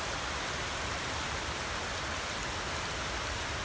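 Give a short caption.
Floodwater rushing fast across a road and through a fence line: a steady, even hiss of moving water.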